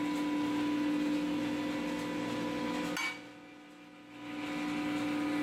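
Grizzly G0813 jointer running on its first start-up: a steady electric motor and cutterhead hum. About three seconds in there is a sharp click and the hum cuts out suddenly, then builds back up over about a second and runs steadily again.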